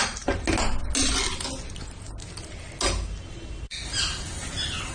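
Metal spatula stirring and knocking against a steel kadhai of watery pea-and-khoya curry: a few sharp clicks in the first second or so and one more knock about three seconds in, then only faint background.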